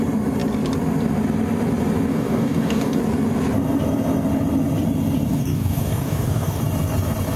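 Propane burner of a gas metal-melting furnace running with a steady rush, firing at preheat pressure. A few light clinks near two and a half seconds in as pieces of metal are dropped into the hot crucible with tongs.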